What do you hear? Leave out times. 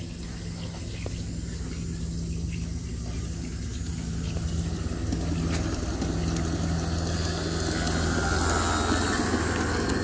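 G-scale garden railway train rolling past on brass track.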